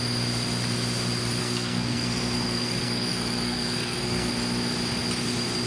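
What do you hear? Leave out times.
Large vibratory table feeder running: a steady hum from the vibratory drive under a dense, continuous rattle of metal cylinders jostling and recirculating across the vibrating deck, with a steady high-pitched tone above it.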